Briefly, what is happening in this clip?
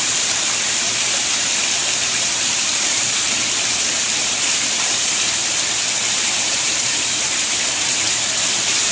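Water pouring in a sheet from a filter outlet into a koi pond: a steady, unbroken splashing rush.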